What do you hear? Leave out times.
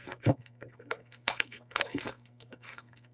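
Wrapping crinkling and tearing in irregular bursts as a sealed Upper Deck Artifacts hockey-card box is unwrapped and its cardboard lid opened. A faint steady electrical hum runs underneath.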